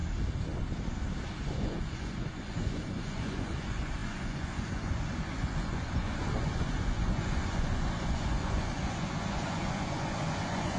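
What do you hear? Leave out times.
Case MX 270 Magnum tractor's 8.3-litre Cummins six-cylinder diesel running steadily while pulling a wide seed drill.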